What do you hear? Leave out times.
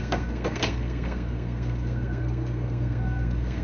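Steady low hum inside a Shinkansen bullet-train passenger car standing at the platform, with scattered sharp clicks and knocks from passengers' luggage and movement.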